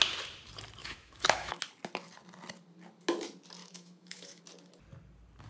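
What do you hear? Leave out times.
Wet, sticky slime being kneaded and pressed by hand, giving irregular squelches and sharp pops.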